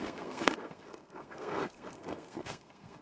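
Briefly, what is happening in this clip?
Handling noise on a handheld phone's microphone as it is swung about: rubbing and rustling with several sharp knocks, in two spells.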